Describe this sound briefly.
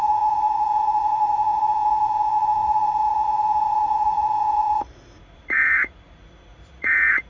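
Emergency Alert System tones off an AM radio broadcast.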